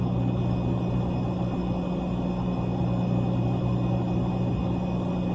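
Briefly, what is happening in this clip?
Whirlpool ice machine's refrigeration compressor running with a steady low hum.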